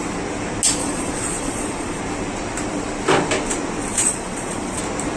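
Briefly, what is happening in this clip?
Sharp clicks and clacks of a Syvo 3110 aluminium tripod's telescoping legs being pulled out and their black leg clips snapped.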